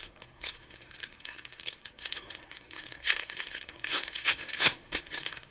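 Foil wrapper of a Panini Contenders Draft Picks trading card pack crinkling and tearing as it is pulled open by hand, a dense crackle with the sharpest tear about four and a half seconds in.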